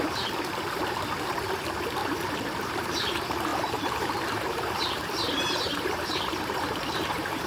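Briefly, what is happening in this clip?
Creek water running steadily.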